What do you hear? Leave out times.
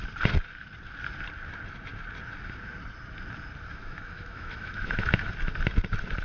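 Mountain bike ridden fast over a dirt and gravel trail: the tyres rumble over rough ground.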